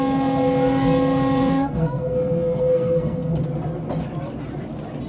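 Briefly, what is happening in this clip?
A 1926 Brill interurban trolley running over the rails with a steady rumble and clatter.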